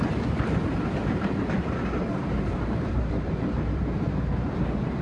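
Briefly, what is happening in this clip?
Steady, loud low rumble of running machinery, continuous and without a break.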